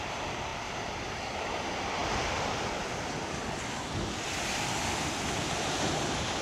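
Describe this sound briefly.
Small waves washing onto a sandy beach, with wind buffeting the microphone.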